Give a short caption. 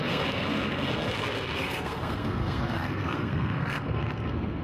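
F/A-18 Hornet fighter's twin jet engines in low passes, a loud continuous jet roar with a hissing whine on top.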